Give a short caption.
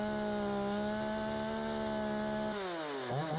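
Craftsman 36cc two-stroke chainsaw, built by Poulan, revved up and down again and again without cutting, the engine pitch rising and falling with each squeeze of the throttle.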